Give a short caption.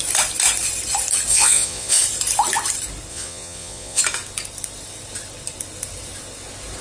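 Spoon clinking and scraping against a glass bowl while stirring tomato paste into water for a sauce, in irregular taps.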